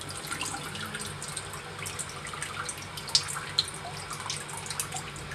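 Water dripping and trickling from rinsed noodles draining in a plastic colander into a basin, with two sharper clicks about three and a half seconds in, over a steady low hum.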